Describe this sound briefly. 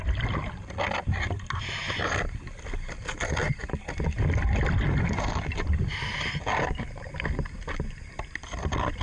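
Underwater sound of a scuba diver at work.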